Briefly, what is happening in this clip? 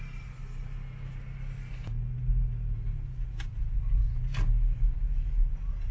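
Car interior noise while driving: a steady low engine and road rumble heard from inside the cabin, with a couple of faint clicks.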